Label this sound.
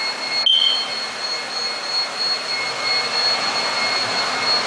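room noise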